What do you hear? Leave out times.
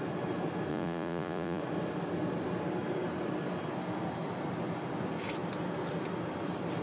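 Steady cockpit noise of a Cessna Citation Mustang on final approach: the rush of airflow and the hum of its twin Pratt & Whitney PW615F turbofans, with a faint high whine.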